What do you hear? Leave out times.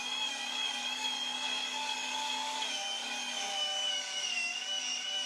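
Electric meat grinder running with a steady motor whine as boiled pork is fed through it, the pitch sagging slightly now and then under load.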